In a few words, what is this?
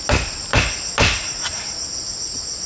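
chopping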